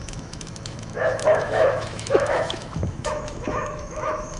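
A dog barking and whining in a string of short pitched calls.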